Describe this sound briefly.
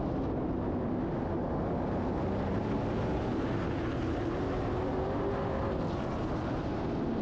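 Pro Late Model race car's V8 engine at racing speed on a short oval track.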